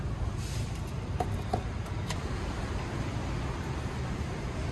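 Steady road-traffic rumble from a busy street, with a few short clinks between about one and a half and two and a half seconds in.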